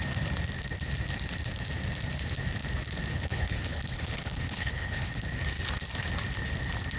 Soundscapes > Nature
Campfire 1 - Australian Bush
Outdoor campfire recorded on iphone 14 in Australian bush. Crackle and flame sounds of mostly burning leaves and kindling. Some footsteps (approx #00:28-00:40), more steps and spraying of insect repellent with slight cough (male) (approx #1:35-2:13), footsteps on leaves (#3:00-3:24), more steps plus raking of leaves (from #4:06-end).
fire, Australia, bush, Insects, Birds, Footsteps, nature, Campfire, flames, raking, crackling, outdoor, ambience, field-recording